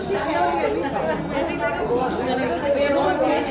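A group of people chattering over one another, several voices talking at once with none standing out.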